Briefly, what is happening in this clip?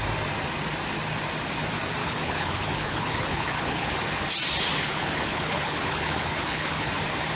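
Diesel fire engine idling at a steady rumble.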